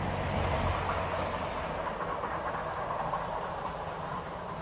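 Rumble of a steam-hauled train, 35028 Clan Line with its Pullman carriages, running away down the line, fading steadily as it recedes.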